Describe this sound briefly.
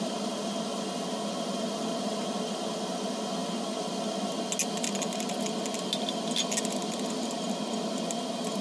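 A glass stirring rod clinking against a glass beaker of aluminum can pieces in potassium hydroxide solution.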